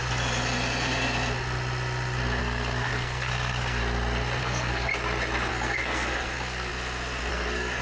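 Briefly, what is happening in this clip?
Diesel engine of a Komatsu D20P small crawler bulldozer running steadily under work.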